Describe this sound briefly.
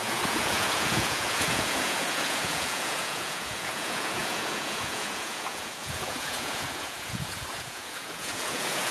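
Small sea waves breaking and washing up a sandy beach.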